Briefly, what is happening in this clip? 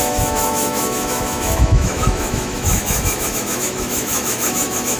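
Stiff hand brush scrubbing the rusty sheet-metal cowl of a car body, in irregular rasping strokes with occasional dull knocks.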